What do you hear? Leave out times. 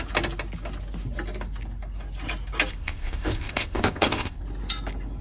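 Scattered clicks and light clatter of wires and plastic connectors being handled and pulled off a marine air conditioner's control box.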